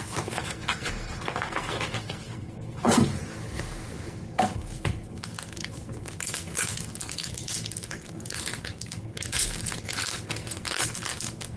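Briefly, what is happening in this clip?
Hands handling trading-card packaging and tearing open a foil card pack: crinkling and tearing rustles with scattered clicks.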